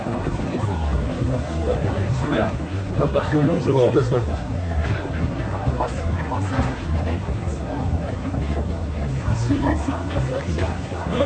maeché de saint paul traveling sonore
vendredi aprés midi dans le marché de saint paul de la réunion
St Paul, Reunion, 31 July